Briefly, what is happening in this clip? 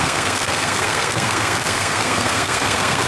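Steady rush of water falling from an artificial overhead rain shower onto people standing under it.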